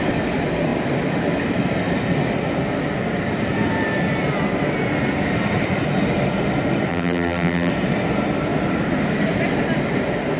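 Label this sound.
train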